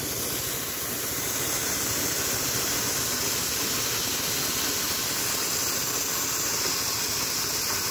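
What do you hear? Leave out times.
Engine-driven corn sheller running steadily, its small engine and threshing drum working as corn cobs are fed into the hopper and shelled.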